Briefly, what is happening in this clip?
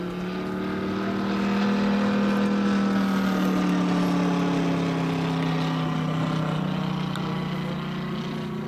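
Moki 180 radial engine of a quarter-scale RC Yak-11 warbird droning in flight.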